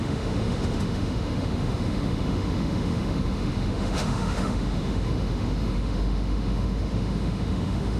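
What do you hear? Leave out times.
Steady airliner cabin noise on the landing approach: a low engine and airflow rumble with a faint steady whine.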